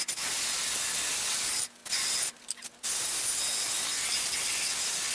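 Cordless drill spinning an abrasive attachment against a freshly welded steel patch panel, grinding down the weld beads and cleaning off the weld debris: a harsh, even hiss that stops briefly about one and a half seconds in, runs a moment, stops again for half a second, then carries on steadily.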